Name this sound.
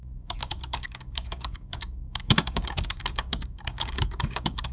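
pen writing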